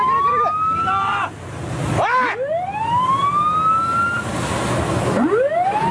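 A siren whooping: each call rises steeply in pitch over about two seconds, then breaks off and starts again, three times, over a low rushing noise of engine and water.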